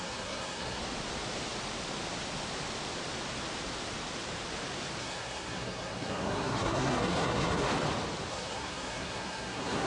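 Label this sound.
stream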